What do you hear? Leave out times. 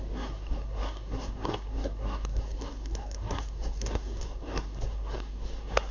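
Close-miked crunching and chewing of packed shaved ice: many short, sharp crunches as it is chewed.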